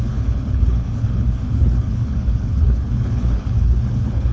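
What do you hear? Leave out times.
Hurricane-force wind buffeting the microphone: a loud, low rumble that keeps swelling and easing with the gusts.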